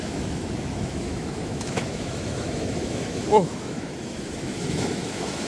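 Steady rush of ocean waves washing in on the rocks of a cove, with wind noise on the microphone.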